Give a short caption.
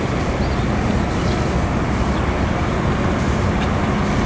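Steady low outdoor rumble with no distinct events, an open-air field-recording ambience.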